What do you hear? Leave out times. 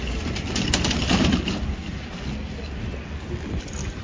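Loaded shopping trolley being pushed over pavement and car-park asphalt.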